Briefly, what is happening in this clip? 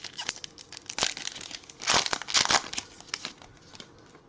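Foil wrapper of a Donruss Optic football trading-card pack crinkling and tearing as it is ripped open by hand.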